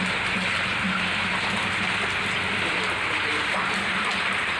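Heavy rain falling steadily, a dense even hiss, with faint voices in the background.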